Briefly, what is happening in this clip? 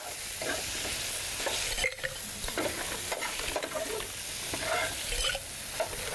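Barbecue sauce base of fried onion, garlic, tomato, ketchup and pineapple sizzling in a hot pan as it is stirred. There is a steady frying hiss with scattered light scrapes and knocks from the stirring.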